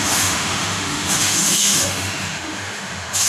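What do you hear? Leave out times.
Water poured from a tumbler into a pressure cooker onto the mushroom and masala mix, splashing and filling.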